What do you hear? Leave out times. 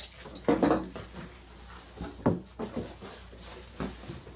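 Cardboard shipping box being opened by hand: flaps pulled back and bent, with irregular rustling, scraping and knocks of the cardboard.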